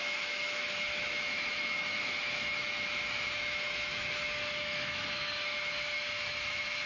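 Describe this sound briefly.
An 1800 W vacuum cleaner motor in a homemade PVC-pipe blower runs with a steady high whine over rushing air.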